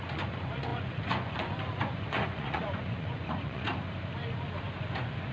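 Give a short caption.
Heavy diesel engine running steadily with a low drone, with short sharp sounds coming and going over it.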